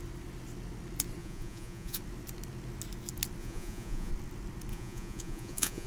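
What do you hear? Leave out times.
Electrical tape being pulled off the roll and wrapped tightly around an apple graft union: scattered sharp ticks and crackles over a steady low rumble.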